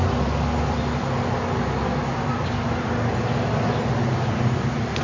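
Steady outdoor background noise with a low hum, like distant traffic, and a single light click shortly before the end.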